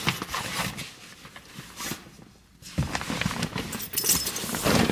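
Bags being loaded into a car's trunk: fabric bags and straps rustling, with scattered knocks and bumps, briefly quieter about halfway through.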